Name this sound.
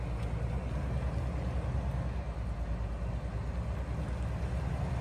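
jeep engine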